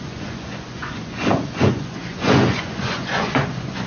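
Wooden strips knocking and scraping against one another and the workbench as they are pushed together by hand: a few soft, short knocks through the middle and a sharper click near the end.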